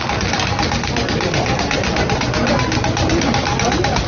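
A broad hand blade chopping thin rods of hard candy into small pieces on a steel bench: a fast, even run of sharp clicks.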